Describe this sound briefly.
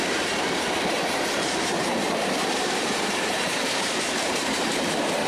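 Freight cars (high-sided gondolas) rolling past close by, wheels clattering steadily over the rail joints with a faint high wheel squeal above the rumble.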